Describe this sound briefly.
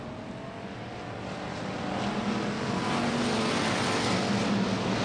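Several factory stock dirt-track race cars running at speed, their engines a steady droning mix.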